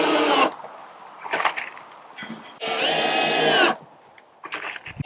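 Power drill driving screws into pallet-wood planks: two short runs of about a second each and a third starting near the end, with small clicks and knocks between them as the next screw is set.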